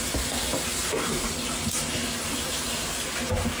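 A man taking a drag on a smoke: faint breathy drawing over a steady hiss, with a few short, soft noises along the way.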